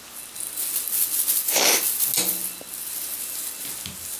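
Kittens batting a tinsel wand toy, with soft rustling and light taps against a quiet room. A brief, louder hissing noise comes about two seconds in, then a click and a soft thump later on.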